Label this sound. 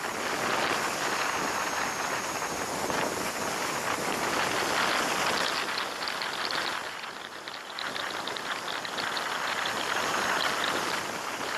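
wind noise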